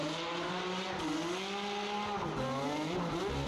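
Drift car in a slide: its engine revving, the pitch rising and falling several times as the throttle is worked, over a steady hiss of spinning, squealing tyres.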